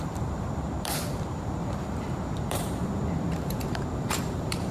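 Guards' metal-heeled dress shoes striking the stone plaza as they march to a halt: three sharp clicks about a second and a half apart, the first loudest, with a few fainter ticks between.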